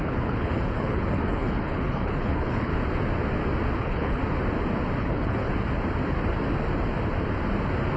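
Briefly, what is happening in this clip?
Whitewater rapids below a dam's spillway: a steady, even rushing of heavy water over rocks.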